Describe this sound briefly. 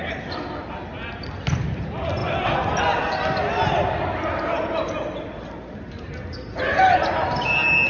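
Indoor volleyball match echoing in a large hall: players and spectators shouting and calling, with the sharp smack of hands striking the ball.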